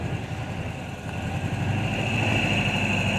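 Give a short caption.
Air-cooled flat-four engine of a Volkswagen T2 bus running at low speed, a steady low rumble.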